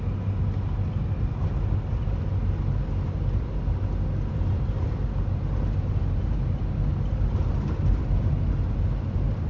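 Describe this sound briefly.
Steady low engine and road rumble heard from inside the cab of a bus moving through traffic.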